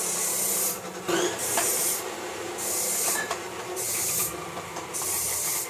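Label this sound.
angle grinder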